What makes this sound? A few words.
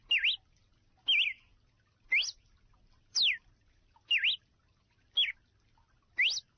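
bird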